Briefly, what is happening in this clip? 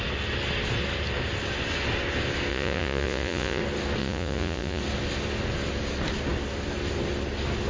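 Small fishing boat's engine running steadily at cruising speed, with a constant hum under the rush of water along the hull.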